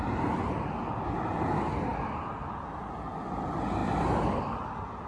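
Road traffic going by: a steady rush of tyre and engine noise that swells about one and a half seconds in and again near the end.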